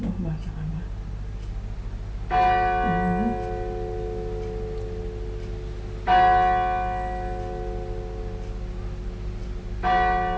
Josef Str, Hamm, Germany - Angelus - Der Engel des Herrn...
… one sound features strongly, and comes in live… (it’s the traditional call for the prayer called “Angulus” in the Catholic Church; it rings at 7am, 12 noon and 7 pm)...